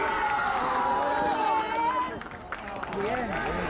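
Sideline spectators at a children's football match shouting during an attack, one voice holding a long yell for about two seconds before breaking off, with other voices and a few short knocks after it.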